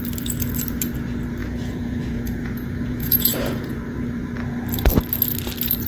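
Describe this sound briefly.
Metal bracelet chain and clasp jingling and clicking against a heap of strung faux pearls and beads as the jewelry is handled, in a few scattered bursts.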